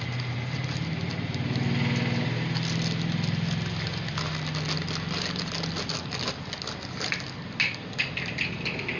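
Thin plastic packaging bag crinkling and crackling as the nebulizer mask and tubing are pulled out of it. The crackles come thickest and loudest in the last few seconds. A steady low hum runs underneath for about the first six seconds.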